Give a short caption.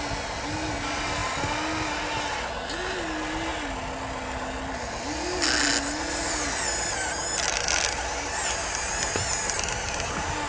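Electric motors of a Huina RC excavator whining as it digs and swings, the pitch rising and falling with each move of the boom, arm and bucket. A few short crunches of the bucket in dirt and rock.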